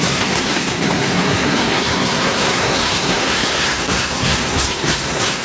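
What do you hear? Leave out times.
Freight train's open-top gondola wagons rolling past close by: steady rumble of steel wheels on rail, with repeated clickety-clack as the wheelsets cross rail joints.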